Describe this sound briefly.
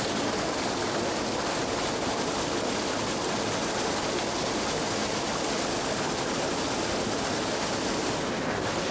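Steady rushing of water pouring out of a dam spillway's outflow pipe and churning over rocks into the pool below.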